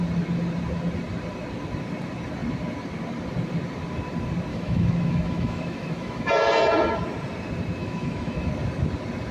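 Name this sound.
train horn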